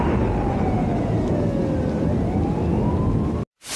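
A siren-like wailing tone over heavy low rumble, gliding slowly down and then back up. About three and a half seconds in it cuts out to a brief silence, followed by a loud, even hiss of static, as when a taped broadcast runs out.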